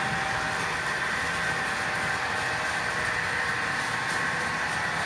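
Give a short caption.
Model railway train running on the layout.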